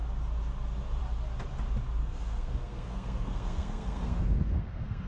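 Solaris Urbino 18 articulated city bus on the move, heard from inside: a steady low engine and drivetrain rumble with road noise.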